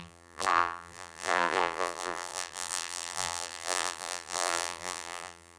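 Foil wrapper of a Panini Plates & Patches football card pack crinkling and tearing as it is ripped open by hand, in a run of short crackly bursts, the sharpest near the start.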